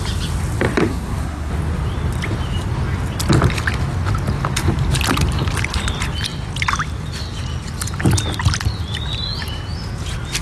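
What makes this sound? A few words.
water splashing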